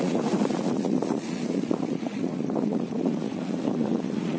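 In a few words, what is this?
waves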